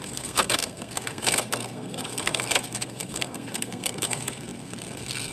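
Plastic clamshell strawberry containers clicking and crackling irregularly as they are handled, picked up and shifted against one another.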